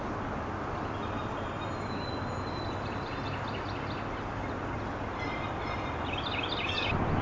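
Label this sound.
songbird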